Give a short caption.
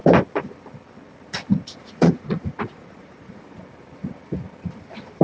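Irregular soft thumps and scuffles of kittens scrambling about and pawing at a hand on a blanket.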